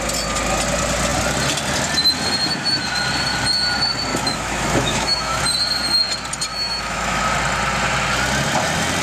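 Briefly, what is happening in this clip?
1997 Caterpillar D6R crawler dozer running.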